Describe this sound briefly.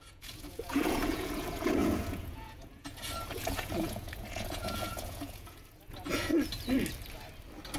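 Water pouring and splashing from a hand-pump well spout as an Asian elephant drinks, filling its trunk at the spout and emptying it into its mouth, in several spells.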